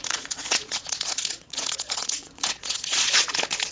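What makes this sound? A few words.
foil wrapper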